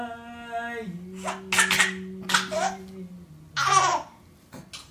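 Baby laughing in three short giggling bursts, the last about four seconds in, over a woman's long hummed note that drops in pitch about a second in and ends halfway through.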